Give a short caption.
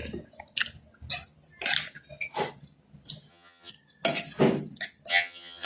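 A metal spoon clinking and scraping against a plate in an irregular string of sharp clinks, with chewing between them.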